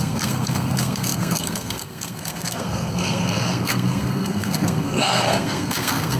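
Perforated metal sand scoop digging and scraping through dry sand, with scattered ticks of grains and two short scraping rushes, the louder one about three-quarters of the way through. A low steady hum runs underneath.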